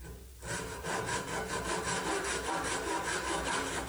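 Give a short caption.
Hand saw cutting into the edge of a wooden disc with quick, short back-and-forth strokes to cut a notch.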